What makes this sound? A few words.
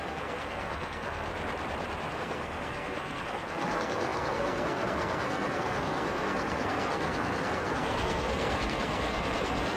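creek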